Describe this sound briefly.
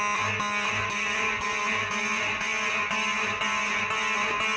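Several Simplex 4903 electromechanical fire alarm horns sounding together on march time.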